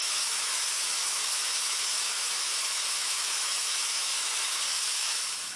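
Safety valve on the boiler of the double Fairlie locomotive David Lloyd George blowing off steam in a loud, steady hiss, dying away about five seconds in. The valve is lifting under a boiler steam test while the two safety valves are set so that the top end lifts about 5 psi before the bottom end.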